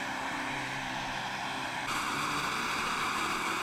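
Portable butane camping stove burner running with a steady rushing hiss, which steps up louder about two seconds in.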